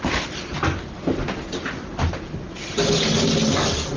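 A few light knocks, then water running loudly for about a second near the end.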